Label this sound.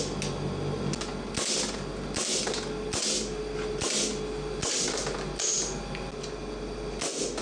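airsoft pistol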